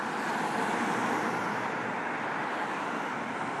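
Street traffic going by: a steady rush of car tyre and engine noise that swells slightly about a second in and then eases off, with a car passing close by near the end.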